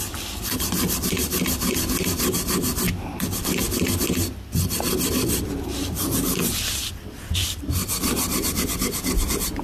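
A small brass wire brush scrubbed back and forth in quick scratchy strokes over a metal lathe slide part, with a few brief pauses. It is cleaning dirt off tiny screws on the part.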